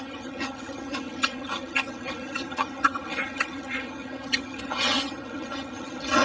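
Close-up eating sounds: wet chewing and the clicks of chopsticks against a bowl, with two slurps of greens sucked into the mouth, about four and a half seconds in and near the end, over a steady hum.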